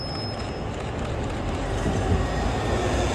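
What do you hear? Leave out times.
A PESA Swing low-floor tram approaching and passing close by on grass-covered track.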